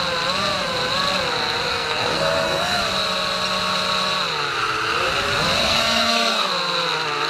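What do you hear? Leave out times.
Brushless motors of a 5-inch FPV racing quadcopter (Racerstar BR2307S 2500KV, DalProp Cyclone tri-blade props) whining, the pitch rising and falling with the throttle.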